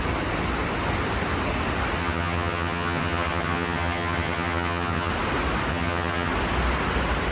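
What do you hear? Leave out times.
Ocean surf heard as a continuous, steady rushing noise, with no separate waves rising and breaking.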